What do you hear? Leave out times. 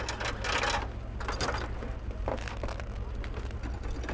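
Black plastic body bag rustling in several short bursts as it is handled and spread out, over a steady low rumble and muffled voices.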